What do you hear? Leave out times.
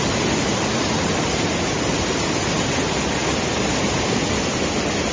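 Fast, murky river rushing over rocks in rapids: a steady, unbroken rush of water.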